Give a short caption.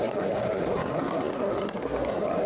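Car driving slowly on a paved road: a steady rumble of road and tyre noise, with a faint steady high-pitched tone above it.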